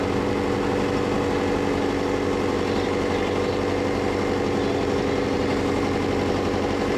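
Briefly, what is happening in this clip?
A large truck's engine running at idle, a steady mid-pitched drone.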